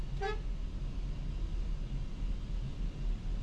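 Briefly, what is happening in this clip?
Steady low engine and road rumble of a coach bus, heard from inside its cabin as it drives slowly. A few short horn toots sound now and then.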